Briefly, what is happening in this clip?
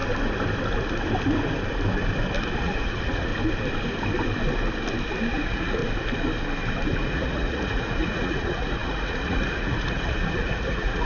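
Underwater ambience picked up by a diver's camera: a steady, muffled rush of water with a few thin, steady high tones and faint scattered ticks over it.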